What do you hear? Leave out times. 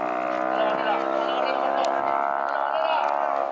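Spectators' voices.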